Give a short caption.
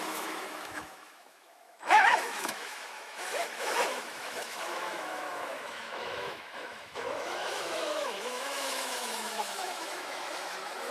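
Radio-controlled speedboat's motor running at high speed over the hiss of spray off the hull. Its pitch rises and falls several times as the boat accelerates and passes.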